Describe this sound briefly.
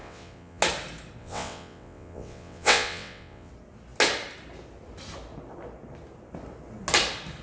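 Repeated swishing strokes on paper as hanji is smoothed down by hand onto a wooden panel.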